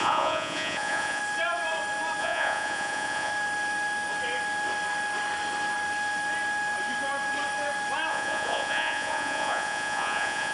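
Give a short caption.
Loud, steady hiss and roar of running aircraft machinery inside a cargo hold.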